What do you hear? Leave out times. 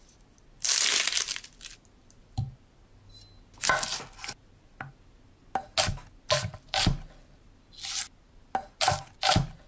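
A string of short kitchen sounds with quiet gaps: a steel knife blade scraped in strokes along a whetstone, later a spoon scraping against a stone molcajete.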